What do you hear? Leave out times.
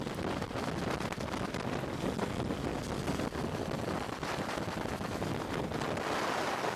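Steady rush of wind over the microphone at downhill speed, mixed with the roar of wheels rolling on asphalt.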